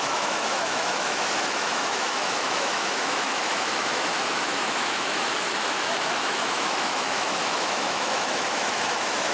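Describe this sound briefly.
The Horcones River rushing over rocks and small cascades: a steady, unbroken wash of water noise.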